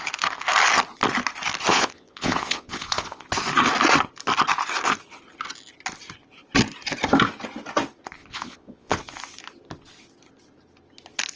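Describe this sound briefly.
Foil trading-card pack wrappers being torn open by hand, one pack after another.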